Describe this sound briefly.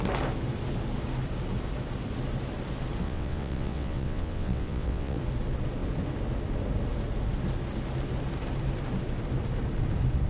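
Heavy rain drumming on a car's roof and windshield, heard from inside the cabin over the car's low engine and tyre rumble on the wet road.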